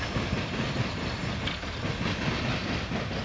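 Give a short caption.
CSX diesel freight locomotive sounding its air horn in two long blasts.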